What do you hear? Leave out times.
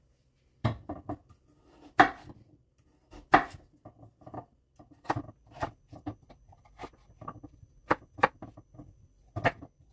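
Kitchen knife chopping peeled raw potatoes on a wooden cutting board.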